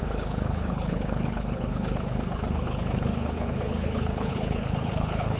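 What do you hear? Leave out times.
Goldoni Maxter 60SN tractor's 2.1-litre VM Motori three-cylinder diesel running steadily while the tractor is driven, with the engine uncovered because its hood is missing.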